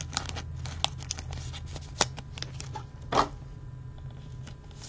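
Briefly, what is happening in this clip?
Thin plastic card sleeve crinkling and rustling as a trading card is slid out of it and handled with a clear hard plastic card holder.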